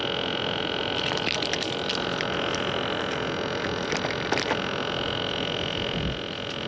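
Steady outdoor noise hiss with a few short, faint clicks and taps, some about one and a half seconds in and more about four and a half seconds in, while a small Spanish mackerel on the line is handled and unhooked.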